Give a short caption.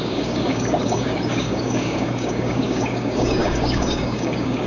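Steady trickle and pour of running water with a low hum underneath, the ambience of fish-tank filters running in an aquarium shop.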